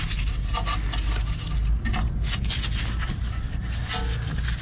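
Rear brake caliper being worked over new brake pads onto its carrier: scattered light scrapes and clicks of the metal caliper against the pads and their retaining springs, over a steady low rumble.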